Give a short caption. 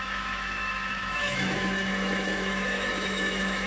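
CNC wood turning lathe running, its high-speed milling spindle carving a turning wooden stair handrail blank.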